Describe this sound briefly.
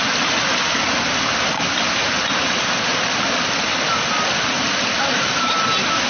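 Creek water spilling over a low rock ledge in a small cascade, a steady rush, with a few sharp clicks.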